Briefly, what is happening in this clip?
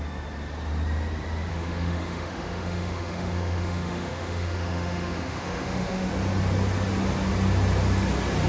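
ScotRail Class 158 diesel multiple unit's underfloor diesel engines running, a low steady drone under a broad hiss that grows gradually louder.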